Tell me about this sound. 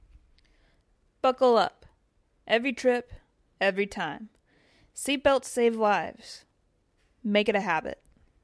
Speech > Solo speech
Quick PSA reminding everyone about the life-saving importance of wearing a seatbelt. Script: "Buckle up — every trip, every time. Seatbelts save lives. Make it a habit."